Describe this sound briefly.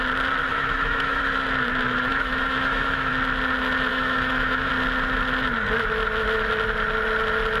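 Dirt-track race car's engine running at part throttle, heard from inside the cockpit. Its pitch rises and falls a few times as the throttle changes, over a constant loud rushing noise.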